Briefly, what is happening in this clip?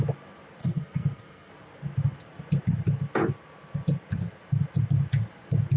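Computer keyboard typing: key presses in uneven bursts with short pauses between words.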